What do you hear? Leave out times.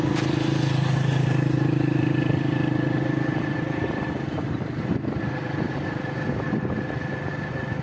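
Motorbike engine running steadily while riding, heard from on the bike.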